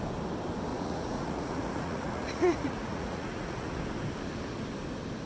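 Ocean surf breaking and washing up the sand, a steady rush of waves. A brief voice sounds once, just short of halfway through.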